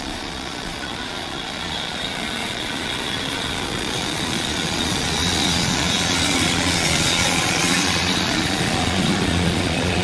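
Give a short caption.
Class 150 Sprinter diesel multiple unit passing along the platform: underfloor diesel engine and wheels running on the rails, with a high squeal over the rumble.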